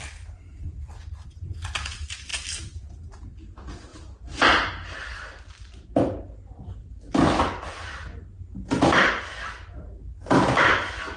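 About five separate knocks during food preparation, each with a short rustling or scraping tail, spaced a second or two apart.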